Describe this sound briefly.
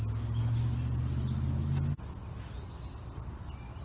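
Small birds chirping in short calls.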